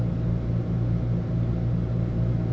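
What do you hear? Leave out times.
Steady low mechanical hum running without change.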